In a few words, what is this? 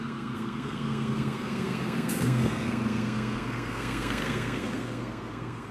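fire engine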